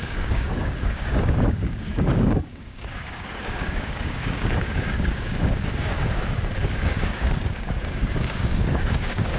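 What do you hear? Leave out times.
Wind rushing over the microphone of a chest-mounted action camera while skiing downhill, mixed with the hiss and scrape of skis on snow.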